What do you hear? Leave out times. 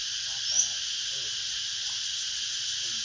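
Steady high-pitched chorus of insects in forest undergrowth.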